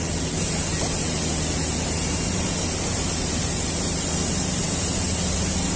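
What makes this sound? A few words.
machinery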